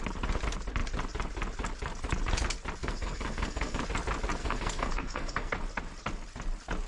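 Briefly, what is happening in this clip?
Specialized Kenevo e-mountain bike rattling over rough ground, with rapid knocks from the tyres and frame over a steady deep rumble.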